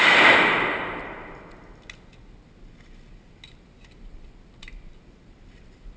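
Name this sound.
gunshot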